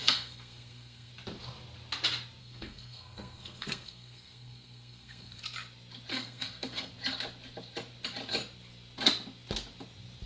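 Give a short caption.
A dozen or so irregular light clicks and clinks over a steady low hum.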